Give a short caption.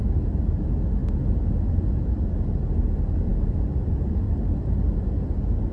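Road noise inside a moving car's cabin.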